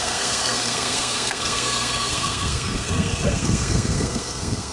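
Water well pump running with a steady hum and hiss as water flows back into a drained fiberglass standard pressure tank to refill it.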